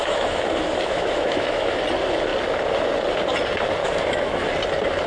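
Skis and poles clacking now and then in a crowded chairlift queue, over a steady rumble, with faint voices.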